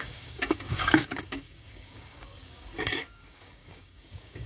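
Dishes and metal utensils clinking and clattering on a table. There is a run of sharp clinks in the first second and a half, the loudest about a second in, then one more ringing metal clatter about three seconds in.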